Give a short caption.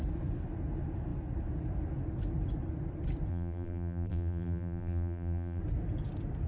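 Steady low rumble of road and engine noise heard from inside a moving car's cabin, with a few faint clicks.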